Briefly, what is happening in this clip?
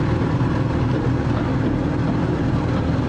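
Diesel engine of a miniature railway locomotive running steadily as the train travels.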